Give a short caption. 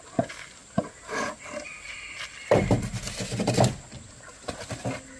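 Scattered wooden knocks and scuffs from a stick and bamboo fence rails in a pig pen.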